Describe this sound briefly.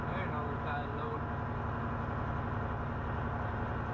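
Semi truck's diesel engine running steadily, heard from inside the cab as a loud, even low hum.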